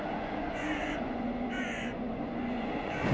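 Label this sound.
crow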